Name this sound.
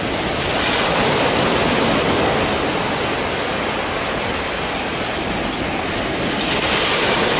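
sea waves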